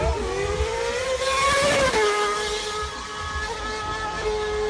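2011 Williams FW33 Formula 1 car's Cosworth V8 passing at high revs. Its note rises to the loudest point about two seconds in, drops sharply as the car goes by, then holds a steady high note as it pulls away.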